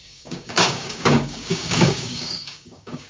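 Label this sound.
kitchen handling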